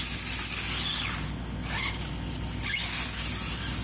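Electric RC buggy accelerating twice in short bursts. Each time its motor whines up and then down with a rasp from the tyres on concrete.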